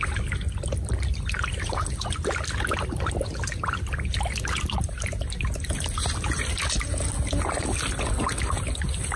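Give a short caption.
Shallow muddy canal water splashing and trickling in small irregular bursts, over a low rumble of wind on the microphone.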